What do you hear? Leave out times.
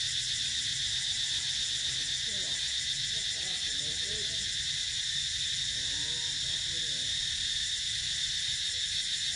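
Steady high-pitched chorus of insects, a continuous shrill buzz with a fast pulse, over a low rumble.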